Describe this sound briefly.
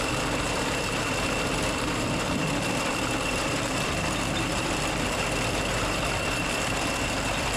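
Engine-driven harvest machinery running steadily under load, with a constant high whine over the engine.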